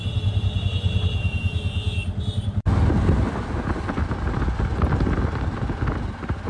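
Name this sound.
road traffic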